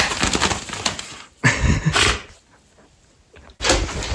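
A dog playing with and shaking a plush toy: scuffling, rustling and soft thumps, with a louder burst about two seconds in. A second of near silence follows before the scuffling starts again near the end.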